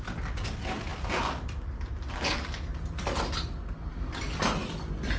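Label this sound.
footsteps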